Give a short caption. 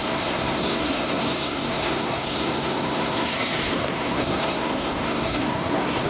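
Automatic cable coiling and wrapping machine running, a steady mechanical drone with a fast light ticking.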